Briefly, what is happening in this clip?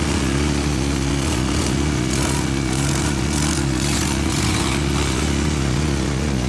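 ATV engine idling with a fast even pulse.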